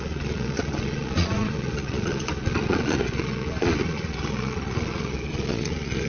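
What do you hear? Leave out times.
A vehicle engine idling steadily. Over it come a few sharp clicks and clanks of metal tools being handled.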